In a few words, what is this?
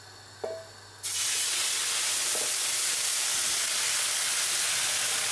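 caramel cooking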